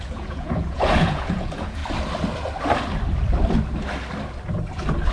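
Wind buffeting the microphone over sea water washing and splashing against a small fishing boat's hull, swelling in surges every couple of seconds.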